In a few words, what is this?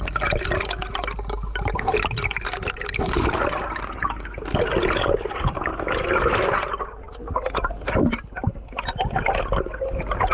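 water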